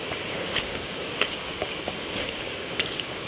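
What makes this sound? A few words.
footsteps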